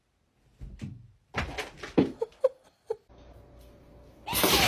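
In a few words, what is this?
plant pot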